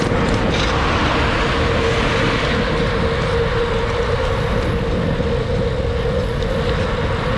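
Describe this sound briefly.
Wind rushing over the microphone during a bike ride on a road, mixed with road and traffic noise.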